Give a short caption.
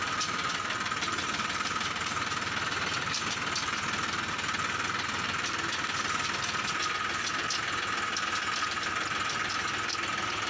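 Eicher 333 tractor's diesel engine running steadily while towing a trolley, heard close up beside the exhaust stack.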